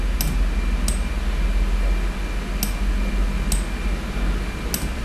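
Computer mouse clicking, about six separate sharp clicks spread unevenly over a few seconds, over a faint steady low hum.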